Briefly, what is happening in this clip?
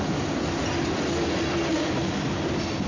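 Freight train cars, mostly boxcars and covered hoppers, rolling past close by. The steel wheels on the rails make a steady noise.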